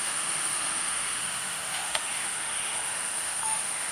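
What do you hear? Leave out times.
Bangladesh Railway diesel locomotive running with a steady low rumble as it pulls a passenger train out of the station toward the listener.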